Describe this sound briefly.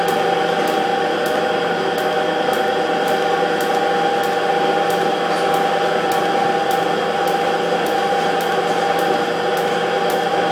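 Stick arc welding on a steel pipe: a steady electric hum from the welding machine.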